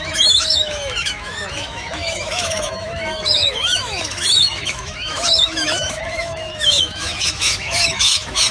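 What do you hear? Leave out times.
A mixed chorus of aviary birds calling.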